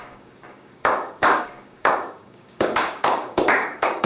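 A slow clap: single hand claps with a roomy echo, about a second apart at first, then speeding up to several a second as more people join in.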